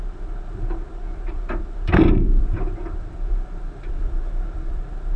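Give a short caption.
A 1999 Subaru Forester's flat-four engine running low and steady, heard from inside the cabin, broken by two sharp clunks.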